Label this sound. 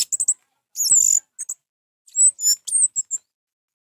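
thrush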